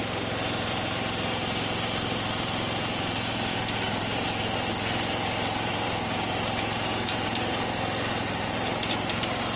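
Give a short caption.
Ride-on bunker rake's small engine running steadily as it drives across a sand bunker, with an even, unbroken hum.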